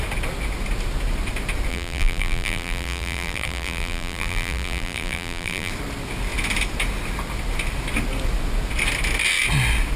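Scattered light clicks and knocks of gear being handled, with one brief louder rustle near the end.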